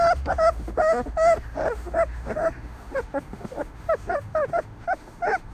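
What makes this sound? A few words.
puppy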